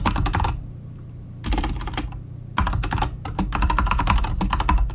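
Typing on a computer keyboard: quick runs of key clicks in three spells, the last one unbroken to the end, over a steady low hum.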